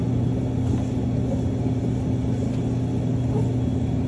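A steady low hum from a machine or appliance running in the room, holding one unchanging pitch.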